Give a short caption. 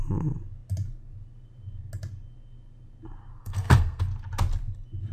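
Computer keyboard keystrokes and mouse clicks, a handful of separate taps spread out.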